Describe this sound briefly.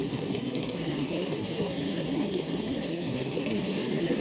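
OO gauge model goods train running past close by.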